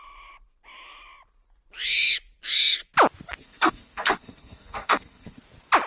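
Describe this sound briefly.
Animal calls: five short calls in a row.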